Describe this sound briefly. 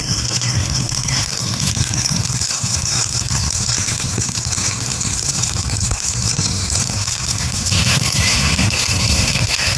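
Stick (shielded metal arc) welding arc crackling and sizzling steadily as a continuous bead is run on mild-steel checker plate, with scattered sharp pops.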